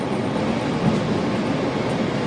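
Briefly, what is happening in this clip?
Steady running noise of a GO Transit commuter train, heard from inside a passenger coach as it rolls along the track.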